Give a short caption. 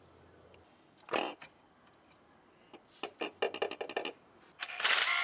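Repeated short whirring bursts from a cordless drill-driver with a socket, running bolts out of the motorcycle's swingarm and frame, between sharp clicks and clinks of hand tools and metal parts.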